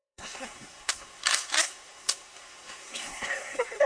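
Four short, sharp cracks from a 12-gauge pump-action shotgun, the middle two close together.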